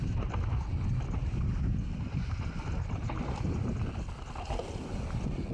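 Cube Stereo full-suspension mountain bike descending a dirt trail at speed: wind rushing over the camera microphone and the tyres rumbling over dirt and roots, with frequent short clicks and rattles from the bike.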